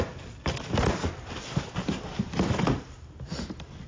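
Cardboard shipping box being handled and opened by hand: a string of irregular knocks and thumps with scraping and rustling of cardboard and packing material.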